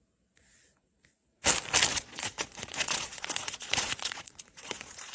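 Clear plastic bag crinkling and crackling around a kitten lying inside it, starting about one and a half seconds in and going on in a dense run of sharp crackles.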